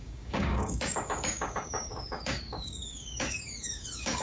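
Solid-state Tesla coil lighting a gas-filled glass globe: a high whine gliding steadily downward in pitch, with irregular sharp snaps and crackles of discharge.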